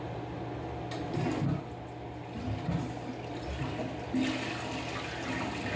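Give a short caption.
Vortens Murano toilet flushing: water rushes into the bowl and drains away, with several short knocks, over a steady low hum.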